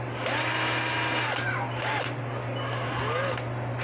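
Ingco 12V cordless drill motor run in three trigger pulls: a run of about a second, a short blip, then a shorter run whose whine climbs in pitch as it speeds up.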